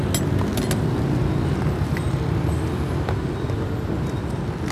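Steady rumble of street traffic, with a few short light clicks from handling things close by, scattered through it.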